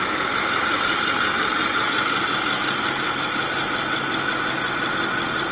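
Ford pickup trucks idling with a steady, even running noise that does not change in pitch.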